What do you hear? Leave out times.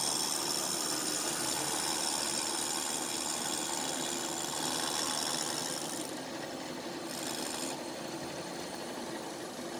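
Power tool spinning a rotary cutter into the cast-iron combustion chamber of a Ford Kent cylinder head, cutting metal away to reshape the chamber.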